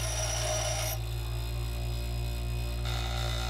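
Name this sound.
bench grinder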